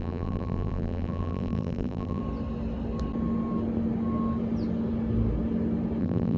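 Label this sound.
reversing alarm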